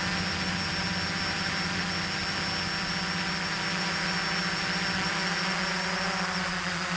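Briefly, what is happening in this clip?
DJI F450 quadcopter's electric motors and propellers running steadily in flight, a low hum with a thin high whine above it, picked up close by the camera on the airframe.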